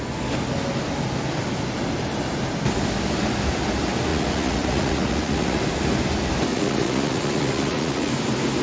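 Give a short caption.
Tall waterfall plunging into its pool, a steady loud rush of falling water heard from the rock overhang behind the falls.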